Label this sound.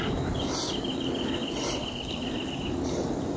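insect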